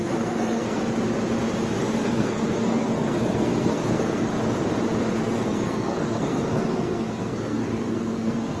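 New York City subway train running, a steady rumble with a low, even hum through it.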